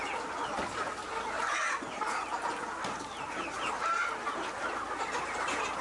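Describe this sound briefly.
Large flock of desi chickens and roosters clucking continuously, many birds calling over one another.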